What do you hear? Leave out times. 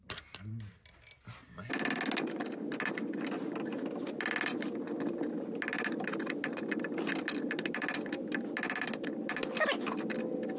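Hammer striking a flat-nose punch set on the edge of a snapped alternator tensioner bolt, to work the broken bolt round and back it out.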